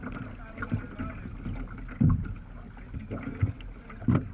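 Water splashing and slapping against a sea kayak's hull as it is paddled through choppy sea, with two sharp, loud slaps about two seconds in and near the end.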